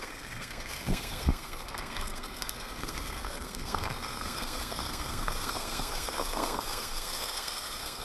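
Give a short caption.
Mountain bike tyres rolling fast over a trail covered in dry fallen leaves, a steady crackling rush, with occasional sharp knocks and rattles from the bike on rough ground and low wind rumble on the microphone at times.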